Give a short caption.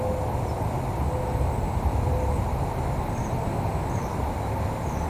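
Outdoor waterside ambience: a steady low rumble.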